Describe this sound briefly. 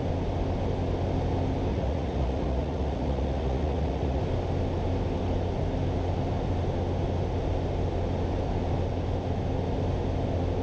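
Cessna 208 Caravan's Pratt & Whitney PT6A turboprop and propeller droning steadily in flight, heard from inside the cockpit: a strong low hum with a steady higher tone over it.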